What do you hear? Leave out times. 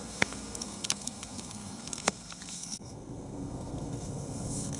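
Wood campfire crackling, with a scatter of sharp pops from the burning logs.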